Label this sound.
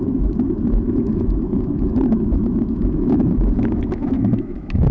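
underwater water noise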